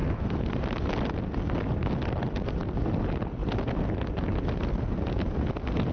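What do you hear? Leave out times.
Steady wind and road noise of a Peugeot 206 on the move, heavy and rumbling on the small camera's microphone, with frequent light crackles.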